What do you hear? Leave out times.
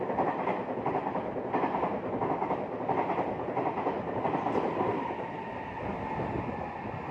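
Taiwan Railways Tze-Chiang express passing through the station at speed without stopping.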